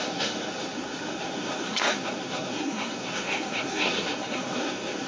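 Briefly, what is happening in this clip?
Two small long-haired dogs scuffling and play-fighting.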